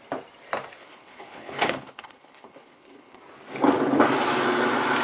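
A few short clicks as the wash-select dial of a Panda B45 portable washing machine is turned to drain. About three and a half seconds in, the drain pump starts and wash water pours out of the drain hose into the sink: a steady rush of water over a low motor hum.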